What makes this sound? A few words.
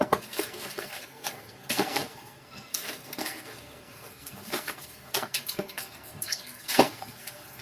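fish cleaning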